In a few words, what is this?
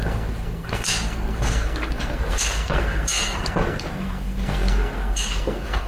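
footsteps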